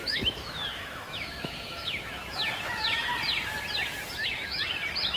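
Several birds calling over one another: many quick chirps that slide downward in pitch, overlapping and repeating, over a faint outdoor hiss.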